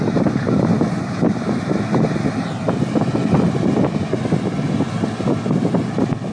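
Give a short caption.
Claas Lexion 600 combine harvester running steadily as it harvests wheat and unloads grain on the go, with irregular gusts of wind buffeting the microphone.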